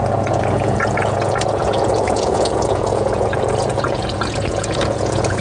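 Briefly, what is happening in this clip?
Engine coolant pouring steadily out of the thermostat housing of a Jeep 4.0L straight-six as the radiator hose is worked off.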